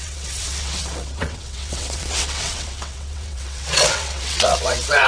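A wrench turning a metal pipe fitting and valve on a tank, giving a sharp click about one and a half seconds in and another sharp knock a little past halfway. A steady low hum runs underneath, and a brief voice comes near the end.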